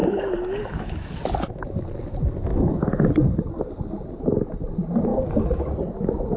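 Water sloshing and gurgling along a kayak hull. About a second in, the sound goes muffled as it passes below the surface, and from then on it is underwater gurgling and rushing with scattered dull knocks.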